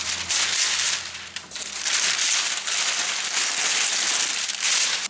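Brown masking paper and blue painter's tape being pulled off a car door by hand, crackling and rustling, stopping shortly before the end.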